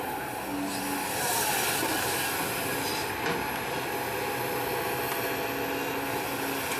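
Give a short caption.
Kobelco SK200 hydraulic excavator's diesel engine running steadily under load as it digs and swings soil, with a tone that comes and goes and two swells in the noise. A few short sharp clanks from the bucket and boom linkage.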